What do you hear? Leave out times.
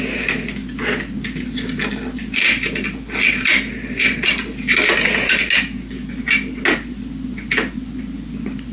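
Scattered light clicks and knocks of hard plastic toy pieces being handled, fitted together and set down on a wooden floor.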